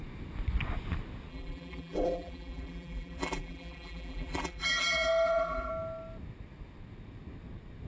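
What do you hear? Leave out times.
Surf washing over a rocky shore.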